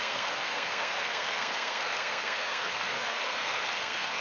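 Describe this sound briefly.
Water pouring over a weir's straight lip into churning white water: a steady, hissing rush.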